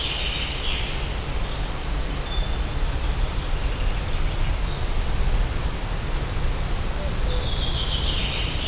Birds, mouses walking.
MixPre2 with Lom Uši Pro, AB 50cm.